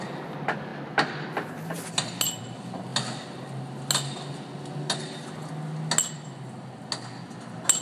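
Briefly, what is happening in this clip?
Masons' hammers striking hand chisels on stone.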